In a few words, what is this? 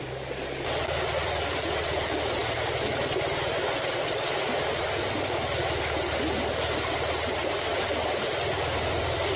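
river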